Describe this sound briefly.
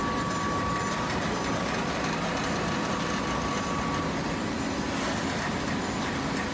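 Horizontal hydraulic baler running, a steady machine hum from its motor and hydraulic pump, with a few faint steady tones over the noise.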